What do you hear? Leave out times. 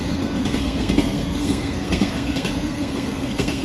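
Union Pacific freight cars rolling past close by: a steady rumble of steel wheels on rail with repeated clicks as they cross the rail joints.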